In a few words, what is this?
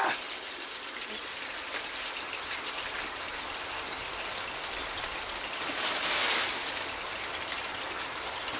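outdoor ambience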